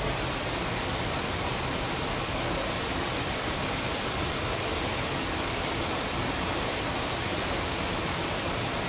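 Virje waterfall falling into its pool: a steady, even hiss of falling water that does not change.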